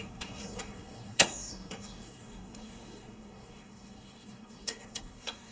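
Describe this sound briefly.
Wrench clicking and clinking on brake caliper bolts in short, uneven strokes as the bolts are tightened.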